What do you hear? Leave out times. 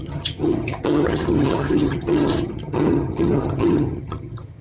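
Close-miked chewing of chicken meat.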